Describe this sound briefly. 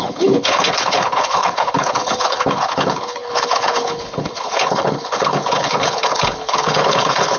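Plastic 10x10 mm drag chain links clicking and rattling as the K40 laser head and its carriage are pushed back and forth by hand along the gantry rails, the chain flexing as it follows.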